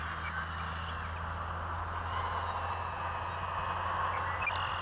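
Distant buzz of a small electric RC biplane's motor and propeller (E-flite UMX Pitts with a GWS 5043 prop) in flight, growing gradually louder. A brief high chirp comes about four and a half seconds in.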